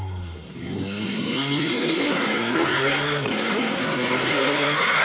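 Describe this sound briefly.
Stage 2 tuned BMW M340i's turbocharged 3.0-litre straight-six pulling hard through the gears: the engine note climbs in pitch and drops sharply at each upshift, several times over.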